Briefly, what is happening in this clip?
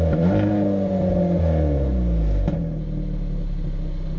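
Hyundai Veloster N's 2.0-litre turbocharged four-cylinder through its stock exhaust, accelerating and easing off again and again, its pitch rising and falling.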